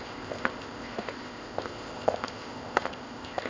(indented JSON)
{
  "title": "Barfüßerstraße, Göttingen, Germany - Sound of footfalls",
  "date": "2020-08-30 15:15:00",
  "description": "Recorder: SONY IC recorder ICD-PX333\nfootfalls, laughter, wind blowing leaves, etc.",
  "latitude": "51.53",
  "longitude": "9.94",
  "altitude": "156",
  "timezone": "Europe/Berlin"
}